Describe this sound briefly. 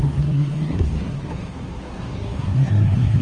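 Log flume ride boat travelling along its water channel.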